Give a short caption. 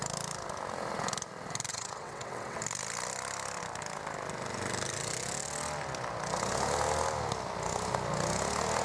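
Twin-engine tiller air propulsion unit (18 hp, wooden propeller) of an airboat running under power, its two small engines and propeller droning steadily with a pitch that rises and falls over and over.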